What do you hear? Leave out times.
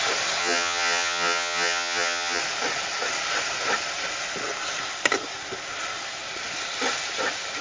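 Mustard-paste masala and onions sizzling in hot oil in an aluminium kadai, with a steel spatula scraping and stirring in quick repeated strokes.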